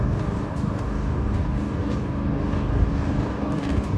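A motor running steadily with a constant hum over low rumble.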